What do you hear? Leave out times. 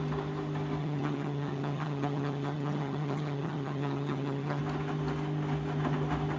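Candy Grand'O Vita washing machine tumbling a full load in its final rinse: a steady motor hum with water sloshing and splashing in the drum.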